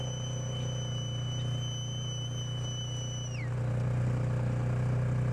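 Vehicle engine running steadily with a low hum as it drives slowly along a woodland track, a little louder from about three and a half seconds in. A long steady high tone holds over it, then glides down and stops about three and a half seconds in.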